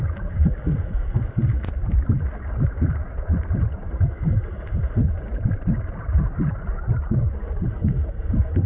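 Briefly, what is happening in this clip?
Underwater camera sound of a scuba diver's exhaled bubbles: a loud low rumble full of short, irregular bubbling pulses.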